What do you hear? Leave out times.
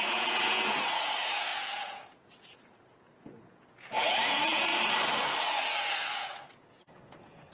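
Corded electric drill boring into the sheet-steel flange of a rear wheel well to drill out the welds holding a patch panel.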